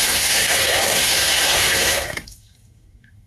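Water running steadily from a bathroom sink tap for nearly three seconds, then shut off abruptly.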